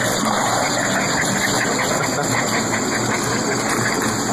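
Bernese mountain dog puppies panting softly, with scattered faint clicks and rustles as they scramble about.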